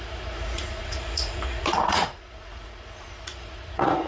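Small hand tools clicking and tapping: a precision screwdriver and its bits put back into a plastic bit case and tools set down on a wooden desk. The sharp clicks come in two loose clusters, one about a half to one and a half seconds in and another about three and a half seconds in.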